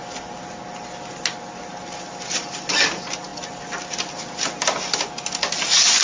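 Inkjet printer running as it feeds paper out, with clicks from the mechanism and paper rustling. There is a faint hum at first and a single click about a second in, and then the clicking gets busier and louder toward the end.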